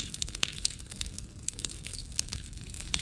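Burning brush pile of dry branches crackling and popping irregularly over a steady low rumble.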